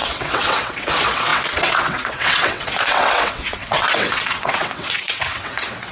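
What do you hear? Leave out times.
Footsteps crunching over rubble, grit and broken plaster on a concrete floor, an irregular run of steps.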